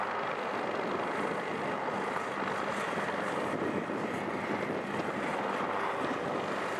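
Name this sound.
helicopter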